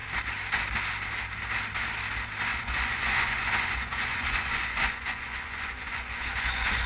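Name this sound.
motorboat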